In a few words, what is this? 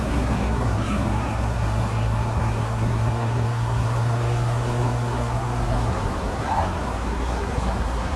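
birds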